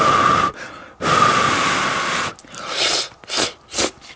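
A man blowing hard on a hot mouthful of udon-pot cabbage and egg to cool it: two long blows, then a run of short, sharp breaths.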